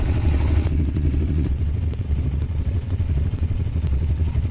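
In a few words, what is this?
motorcycle engine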